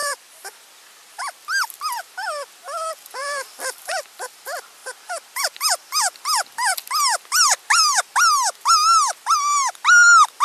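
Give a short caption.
Young puppy crying over and over.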